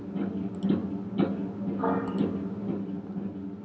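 A few faint, sharp clicks of a computer mouse, spaced irregularly, over a steady low hum.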